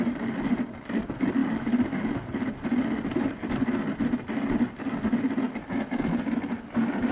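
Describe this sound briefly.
Toboggan sled rolling fast down a stainless-steel trough track: a steady, loud rumble with a low hum, broken by frequent short clicks and knocks as the sled runs over the track's joints and bumps.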